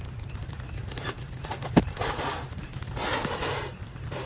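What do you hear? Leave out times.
Clear plastic stretch wrap being pulled off its roll and wound over a wooden pole, crackling in three long pulls.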